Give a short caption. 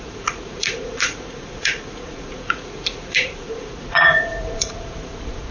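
Silicone spatula clicking and tapping against a glass mixing bowl several times while stirring thick chocolate batter.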